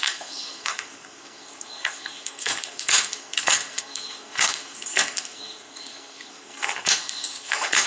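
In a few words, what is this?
RC car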